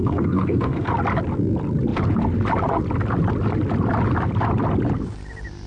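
Watery sloshing and swishing with many irregular soft clicks, heard with a scallop swimming off the seabed by clapping its shells. It cuts off suddenly about five seconds in.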